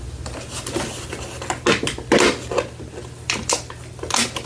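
Doll box packaging of cardboard and plastic being handled and pulled apart: a handful of short, sharp rustles and snaps, the loudest about two and a half seconds in.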